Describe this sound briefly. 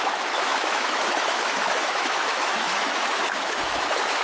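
Steady rushing of a shallow river's current around the legs of a wading angler.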